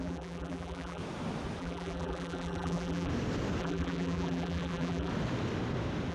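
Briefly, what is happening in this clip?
Sea surf breaking and washing against a rocky shore, a steady rushing with slow swells, with wind buffeting the microphone.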